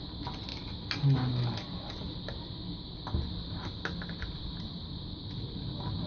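Light clicks and taps of plastic headphone ear-cup parts being handled and fitted together, scattered irregularly, over a steady high-pitched hiss.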